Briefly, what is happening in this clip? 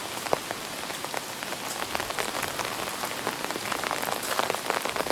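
Heavy typhoon rain hissing on grass, leaves and a puddled path, with scattered drop ticks.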